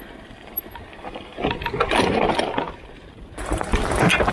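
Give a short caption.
Trek Roscoe 7 hardtail mountain bike being ridden down a rough trail.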